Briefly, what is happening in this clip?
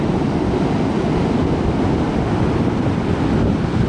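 Ocean surf breaking and washing up over the sand as a steady rushing noise, with wind buffeting the microphone.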